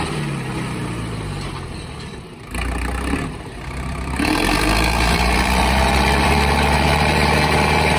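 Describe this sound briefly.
Modified tractor's diesel engine running steadily.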